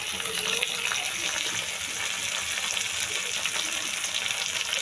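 Chopped tomatoes sizzling steadily in hot oil with fried onions in a steel kadhai, with a steel ladle stirring them in the pan.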